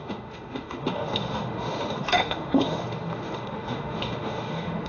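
Spoons and chopsticks clinking and scraping against soup bowls and metal rice bowls while eating, with two sharper clinks a little past the middle.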